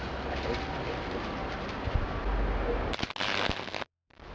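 Circuit board burning out on 240-volt mains: under a steady hiss, sharp pops and a burst of crackling arcing about two and a half seconds in, stopping abruptly.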